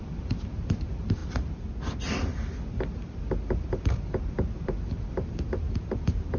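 Haptic trackpad of an Apple Magic Keyboard for iPad Pro being pressed repeatedly. At first it is unpowered and gives only a few faint fingertip taps; then, with power, it answers each press with a crisp click, about three a second. A brief rustling swish comes just past one and a half seconds in.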